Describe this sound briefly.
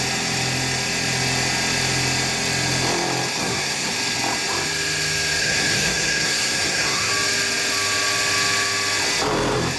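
CNC mini mill's end mill cutting into an aluminium block, a steady machine whine with the grinding of the cut. The pitch of the whine shifts a few times.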